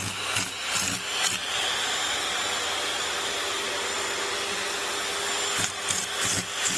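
Vacuum cleaner running with its nozzle at a cat's fur. The suction sound comes and goes in quick pulses, about three a second, at the start and again near the end, and holds steady in between.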